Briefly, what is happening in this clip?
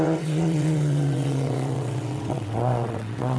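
Rally car engine approaching and passing on a wet tarmac stage.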